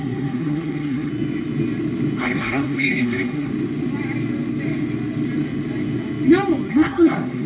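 Steady low hum of an idling car, with short bursts of distant voices calling out about two and a half seconds in and again near the end.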